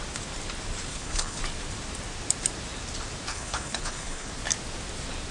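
Computer mouse clicking, faint and irregular clicks, over a steady low hum and hiss.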